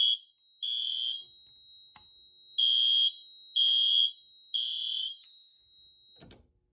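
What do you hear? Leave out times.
Fire alarm sounder on a Fire.Lite MP-12 control panel in alarm, tripped by the manual pull station.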